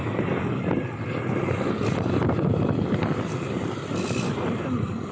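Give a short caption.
Motorcycle engine running while riding at low speed, heard from on the bike, mixed with road noise and irregular wind rumble on the microphone.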